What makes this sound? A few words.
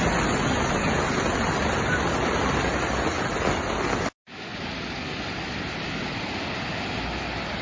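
floodwater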